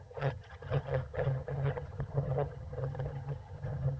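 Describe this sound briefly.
Muffled rush and splash of breaking whitewater around a stand-up paddleboard riding a wave, picked up by a camera on the board's nose, with a brief lull and a few sharp knocks of water or the paddle against the board.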